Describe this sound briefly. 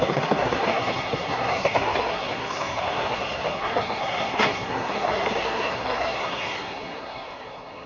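Freight train of container wagons hauled by a JR Freight EF210 electric locomotive passing at close range: steel wheels rolling and clacking over rail joints in a steady run of clatter.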